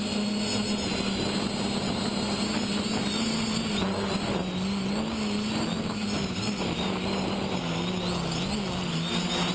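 Electric motors and propellers of an FPV quadcopter, heard through its onboard camera: a steady hum whose pitch wavers up and down with throttle changes from about three and a half seconds in, over a rush of wind noise.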